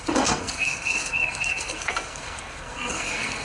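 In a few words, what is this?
knocks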